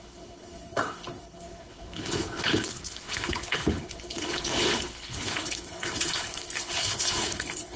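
Hand squishing and mixing wet marinated chicken pieces with cornflour, a soft, irregular wet squelching that starts about one and a half seconds in. A single sharp click comes about half a second in.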